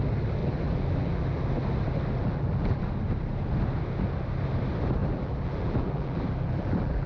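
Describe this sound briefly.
ATV engine running steadily while riding, a constant low drone, with wind noise on the microphone.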